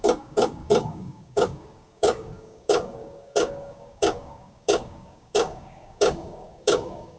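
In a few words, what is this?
diesel heater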